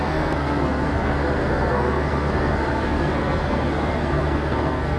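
Steady cabin noise of a car driving on a wet road: a low engine hum under the hiss of tyres on the wet surface.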